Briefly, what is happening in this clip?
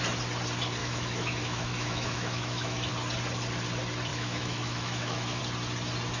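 Steady low machine hum with an even hiss over it.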